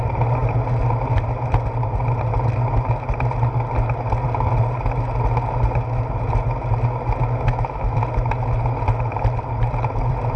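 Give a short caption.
Steady low rumble of wind and tyre noise on a handlebar-mounted GoPro Hero 4 while a bicycle rides along a concrete path, with no distinct events.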